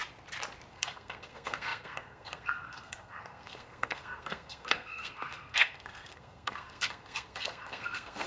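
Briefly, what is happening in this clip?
Ping-pong ball clicking sharply and irregularly off paddles, the table and the concrete during a fast rally.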